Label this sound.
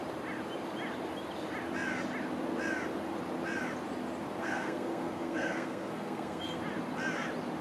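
birds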